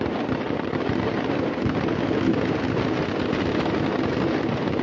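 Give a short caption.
Firecrackers packed into a burning Dussehra effigy going off in a dense, continuous crackle of rapid bangs.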